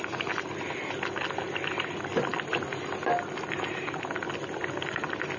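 Curdled milk mixture simmering in a pan, bubbling with a steady scatter of small pops, and one sharper knock a little under three and a half seconds in.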